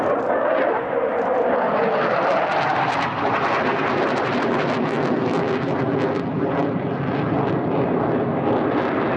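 Mikoyan MiG-29's twin RD-33 turbofan engines running loud as the fighter climbs steeply, a broad rushing jet noise with a crackle that sets in about two and a half seconds in and carries on.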